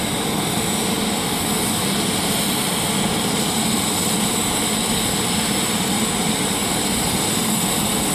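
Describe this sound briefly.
CV-22 Osprey tiltrotor's turbines running steadily on the ground: an even rushing noise with a steady high whine over it.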